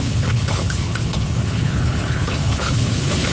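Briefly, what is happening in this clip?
Metal spatula scraping and clacking irregularly against a large, wide metal pan as yellow noodles and greens sizzle in oil, over a steady low rumble.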